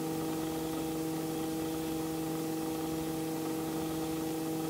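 Robinson R44 helicopter in cruise flight heard through the headset intercom: a steady hum of several held tones over an even hiss.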